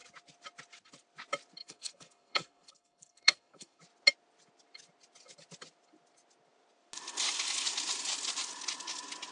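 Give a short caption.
Wooden chopsticks clicking against a glass bowl as shredded potato is tossed with starch.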